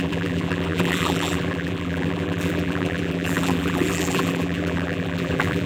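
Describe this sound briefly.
A motor engine running steadily at an even speed throughout. Over it come occasional short scrapes and knocks as wet concrete is worked out of a steel wheelbarrow.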